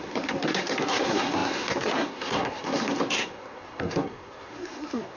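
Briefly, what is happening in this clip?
Cardboard box and packaging rustling, scraping and clicking as a large vinyl Funko Pop figure is taken out of its box.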